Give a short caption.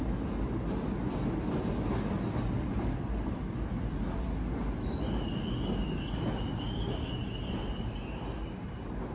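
R68 subway train pulling into an underground station, its wheels rumbling loudly over the rails.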